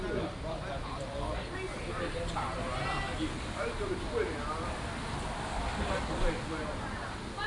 Xin 3rd Rd., Zhongzheng Dist., Keelung City - Old Quarter
Old Quarter, Breakfast shop, Rainy day, Traffic sound, Binaural recordings, Sony PCM D100+ Soundman OKM II